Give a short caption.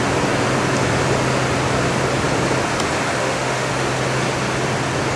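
Steady rushing noise of wind and water on a cruise ship's open deck, over a low steady hum from the ship.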